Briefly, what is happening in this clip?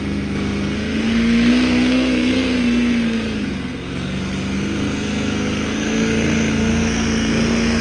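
Farm tractor engine running hard under load while pulling a weight sled, holding a steady note that sags in pitch a few times.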